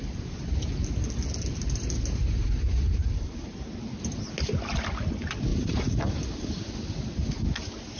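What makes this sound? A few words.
boat hull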